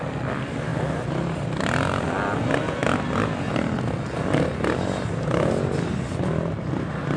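Several vintage motocross bikes racing through a bend, their engines revving up and down together. The engines grow louder about one and a half seconds in.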